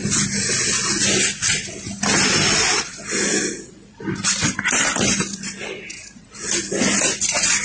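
Paper banknotes rustling and crinkling as they are handled, in irregular bursts, with a sharp crisp snap of paper about four and a half seconds in.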